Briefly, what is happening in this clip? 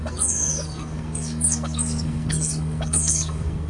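A family of smooth-coated otters chirping and squeaking as they swim together.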